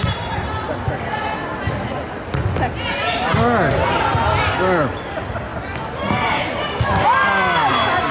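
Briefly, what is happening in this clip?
Indoor volleyball rally sounds in a large gym: the ball being struck and bouncing on the hard court, with players and spectators calling out and cheering.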